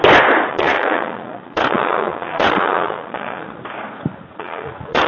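Six handgun shots fired during a practical-shooting stage: three quick ones about half a second apart, two more about a second apart, then a pause of roughly two and a half seconds before a last shot near the end. Each shot trails off in a short echo.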